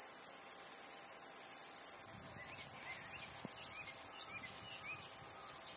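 Steady high-pitched insect chorus, dropping slightly in level at a cut about one and a half seconds in. A few short bird chirps come in the middle.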